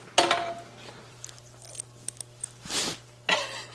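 Handling noise from the mini split's metal wall-mounting bracket. A knock with a short ring comes about half a second in, then a few small clicks, then two more knocks near the end.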